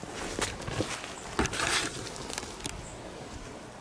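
Footsteps through leaf litter and patchy snow on a forest floor, with soft irregular crackles and one sharp snap about one and a half seconds in.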